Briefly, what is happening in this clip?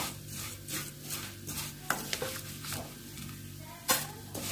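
Vermicelli roasting in ghee in a pan, stirred and tossed with a spatula: irregular clusters of light clicks and scrapes against the pan over a faint sizzle, with quieter pauses between bouts of stirring. A faint steady low hum runs underneath.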